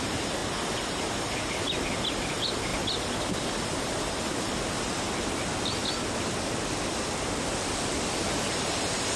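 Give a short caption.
Steady outdoor hiss of moving air and water.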